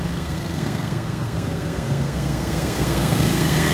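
Street traffic: engines of cars, motorcycles and motorized tricycles running with a steady low hum, growing louder near the end as a vehicle passes close.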